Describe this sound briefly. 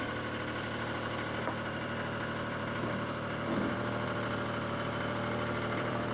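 Big-block Chevy 454 V8 of a propane-fuelled 1984 one-ton pickup idling steadily.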